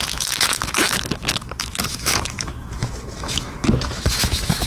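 A foil Pokémon trading-card booster pack being torn open and crinkled by hand. There is a dense tearing burst about half a second in, then scattered light crackles and clicks as the pack is handled and the cards come out.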